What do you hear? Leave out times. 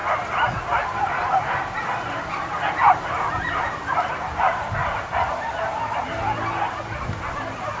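A pack of hunting dogs barking and yelping.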